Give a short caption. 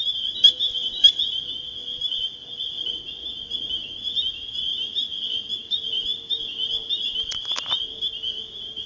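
Frogs calling: a steady high-pitched trilling chorus.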